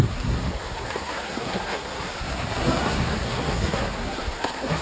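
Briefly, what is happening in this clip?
Shallow river water rippling and splashing along a canoe's hull, with wind buffeting the microphone.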